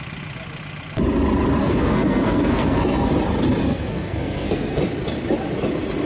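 Passenger train coaches passing close by, a loud rumble of wheels on rails with repeated clickety-clack. It starts abruptly about a second in, after quieter idling traffic noise.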